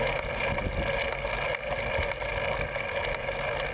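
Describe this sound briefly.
Steady wind rumble on the microphone and road noise from a camera on a bicycle climbing a hill.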